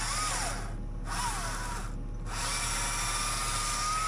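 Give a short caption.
A land-clearing machine's engine and hydraulics running steadily under load while pushing debris, with a wavering whine.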